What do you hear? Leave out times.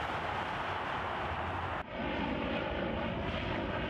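Airliner engines passing.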